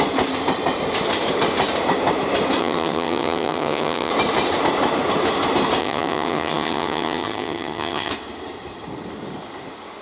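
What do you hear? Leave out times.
Empty ICF passenger coaches rolling past as the train picks up speed, their wheels clicking rapidly over the rail joints with a dense, steady rumble.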